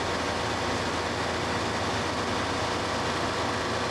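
A running machine's steady hiss with a low hum underneath, even and unchanging.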